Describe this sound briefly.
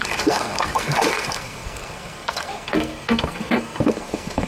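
Water splashing as a hooked herabuna thrashes at the surface and is drawn in to be landed.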